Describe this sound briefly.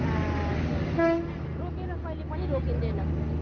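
Street traffic under talking voices.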